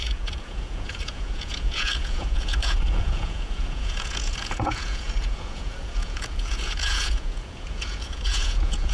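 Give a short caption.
Wind rumbling on the camera microphone.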